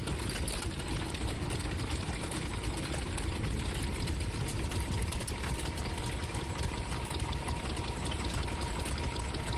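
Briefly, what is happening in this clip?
Small vintage stationary engines running, heard one after another.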